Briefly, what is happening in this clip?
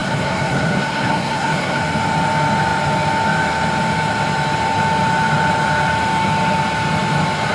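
Handheld heat gun running steadily, its fan blowing with a steady whine over the rush of air, heating a CRT's bonded safety lens to soften the PVA bond before the lens is lifted off.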